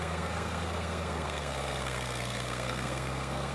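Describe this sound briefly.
McCormick 141 self-propelled combine's engine running steadily as the machine drives past, a constant low engine drone under a dense mechanical din.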